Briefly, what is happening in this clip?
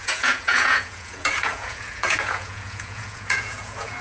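Wooden spatula stirring and scraping chicken and vegetables around a nonstick wok, with a soft sizzle from the pan.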